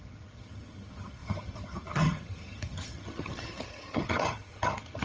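Thumps and knocks of bare feet stepping onto a glass bathroom scale on a wooden floor: one loud thump about two seconds in, then a quick run of shorter knocks near the end.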